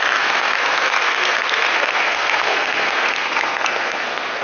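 Audience applauding, a dense patter of many hands clapping that fades near the end.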